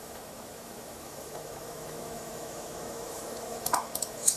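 Steady hum of a running Power Macintosh 7300/200 desktop computer's cooling fan, with a few quick mouse clicks about three and a half seconds in.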